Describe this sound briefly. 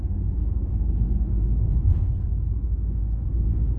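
Renault Master van driving on the road, heard from inside the cab: a steady low rumble of engine and tyre noise.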